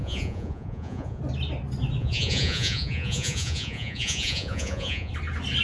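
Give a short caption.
A flock of budgerigars chattering and warbling without pause, many birds calling over one another, over a steady low hum.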